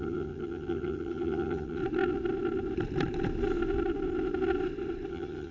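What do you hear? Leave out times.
City traffic and riding noise picked up by a bicycle-mounted black box camera.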